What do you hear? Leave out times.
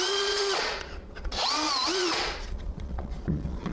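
Ryobi cordless drill-driver running in a string of short bursts as it drives the bolts into a 3D-printed pump cover, its motor whine rising and falling with each squeeze of the trigger.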